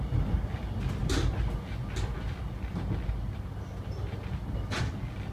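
Alstom X'Trapolis electric multiple unit heard from inside the carriage while running at speed: a steady low rumble, broken by a few sharp clacks, the loudest about a second in and again near the end.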